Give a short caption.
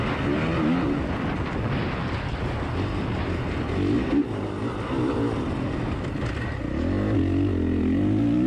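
Honda CRF450R's single-cylinder four-stroke engine heard from on board, revving up and easing off again and again as the rider accelerates, shifts and rolls off.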